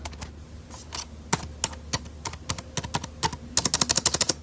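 Keys on the ALLDOCUBE iWork20's detachable keyboard being pressed to try the key travel: scattered single key clicks, then a quick run of typing about four seconds in.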